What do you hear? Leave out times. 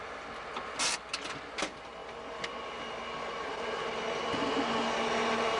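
Santa Fe diesel freight train passing close by.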